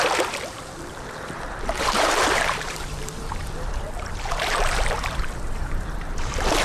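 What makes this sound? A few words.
lake waves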